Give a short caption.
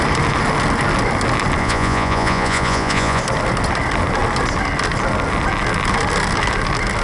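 Steady tyre and road noise of a car driving on a wet highway, heard inside the cabin, with rain spattering on the windshield as many faint ticks.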